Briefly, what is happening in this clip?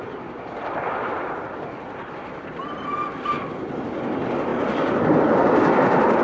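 Steam locomotive approaching and passing at speed with its train of coaches.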